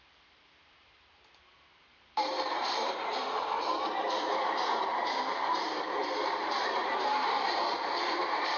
Sound effects > Human sounds and actions
Event gathering
people networking at event.
event, gathering, community